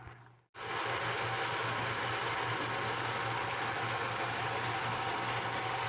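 Ground beef simmering in its own juices in a skillet, a steady sizzling hiss with a low hum beneath it, starting about half a second in.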